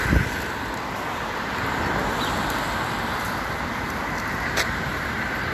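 Steady background noise of city road traffic, with a short low thump just after the start.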